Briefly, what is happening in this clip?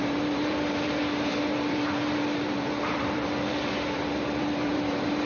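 PR BG 35-45 circular-saw canter running, its saws cutting a log lengthwise into beams and side boards on the track-chain feed: a steady hum with machine noise. A few sharp knocks and clatters come through along the way.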